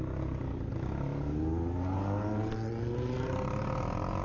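BMW R1200 GS's flat-twin boxer engine pulling away from a stop. Its note holds steady at first, then rises steadily from about a second in as the bike accelerates.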